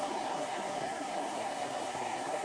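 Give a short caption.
Steady, even hiss with a faint hum inside a car cabin, like air rushing from the ventilation, with no change from start to end.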